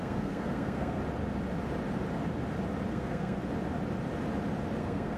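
MV Mayne Queen car ferry underway: a loud, steady, deep rumble of its engines and propeller wash, with a faint steady hum above it.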